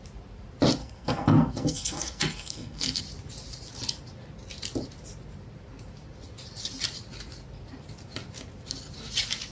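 Thin sheets of paper rustling and crinkling as cut strips are folded over one another and pressed together by hand, with two soft knocks about half a second in.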